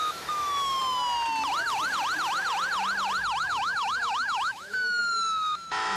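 Ambulance siren: a slow falling wail, then from about two seconds in a fast warbling yelp of roughly four to five cycles a second for about three seconds, switching back to a slow wail near the end.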